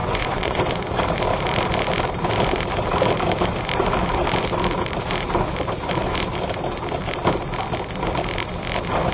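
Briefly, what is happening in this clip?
Vehicle travelling over a dirt and gravel road: steady tyre and road noise with many small crunches and rattles.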